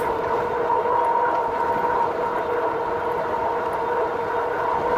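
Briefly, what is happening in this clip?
2019 RadMini Step Thru fat-tyre electric bike cruising at about 20 mph under pedal assist, giving a steady, even whine from its drive and tyres. Wind rumbles on the handlebar-mounted microphone underneath.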